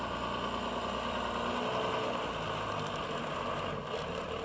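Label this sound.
backup alarm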